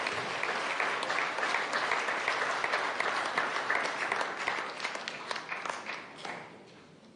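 Audience applauding, a dense clatter of many hands that dies away about six and a half seconds in.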